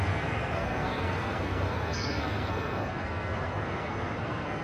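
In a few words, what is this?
vehicle engine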